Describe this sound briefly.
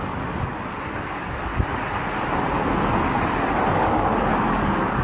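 A car passing close by on a road.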